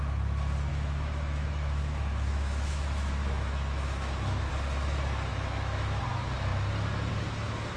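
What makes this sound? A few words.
tractor engine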